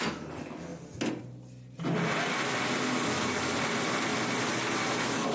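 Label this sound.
lathe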